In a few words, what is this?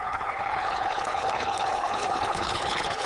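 shower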